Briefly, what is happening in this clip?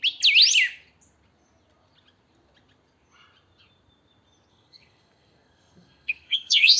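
A caged songbird singing.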